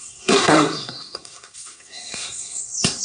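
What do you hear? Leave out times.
Motorcycle roller chain clinking and rattling as it is unhooked and pulled off glued wooden boards.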